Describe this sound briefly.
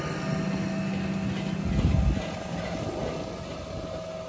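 John Deere tractor's diesel engine running steadily as it pulls a disc seed drill past.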